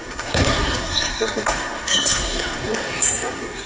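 Table tennis ball being struck during play: two sharp clicks about a second apart, the second the loudest, echoing in a large hall over background chatter.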